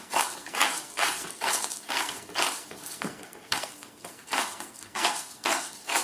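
Hand-twisted pepper mill grinding pepper, in short repeated grinding strokes at about two a second.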